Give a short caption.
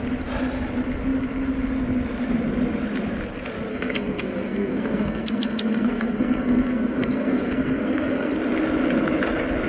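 Electric mountain bike ridden over a rocky trail, its frame and tyres clattering and rattling over stones.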